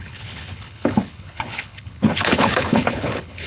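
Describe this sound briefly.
Hands groping through mud and shallow water among water plant stems.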